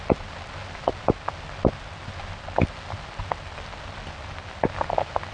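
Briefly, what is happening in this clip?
Irregular sharp clicks and pops over a steady hiss and low hum: surface noise from the worn optical soundtrack of an old 16 mm film.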